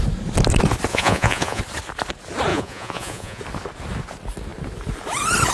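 A cluster of sharp clicks and rustling about a second in, the loudest part. Near the end comes a short zipper rasp rising in pitch, a zipper being pulled on the down sleeping bag.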